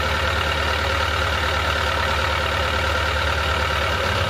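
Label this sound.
boat engine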